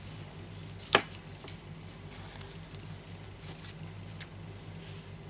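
Small, sharp clicks and taps from hands handling a crocheted piece and its thread, the clearest about a second in, over a steady low hum.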